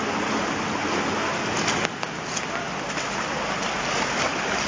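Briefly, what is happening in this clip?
Muddy floodwater rushing through a flooded yard: a steady rush that grows gradually louder, with a few sharp ticks. The water is the overflow of a drainage ditch whose outlet pipe is blocked.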